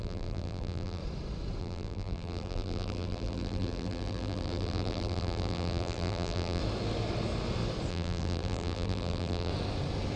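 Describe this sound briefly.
TVS Apache RTR 200 4V single-cylinder motorcycle engine under way.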